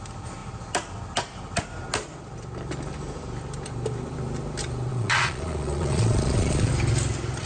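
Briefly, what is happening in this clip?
Hand-tool work on a Honda scooter's aluminium CVT cover as it is tapped loose and pulled off the belt drive: scattered sharp knocks and clicks of metal on metal.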